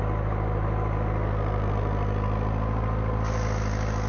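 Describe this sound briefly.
Tractor engine running steadily at constant speed under the load of ploughing heavy ground, a deep even hum with no change in pitch. The recording is rough and distorted.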